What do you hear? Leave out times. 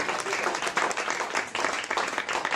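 A small audience applauding, many hands clapping.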